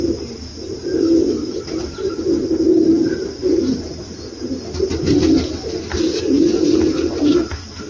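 Domestic pigeons cooing, a run of low, rounded coos repeating about once a second.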